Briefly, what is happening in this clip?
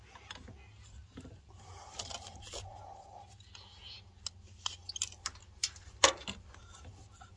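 Scattered light clicks and knocks of metal handling as a rifle suppressor is unscrewed and a MagnetoSpeed chronograph is shifted from the suppressor to the barrel.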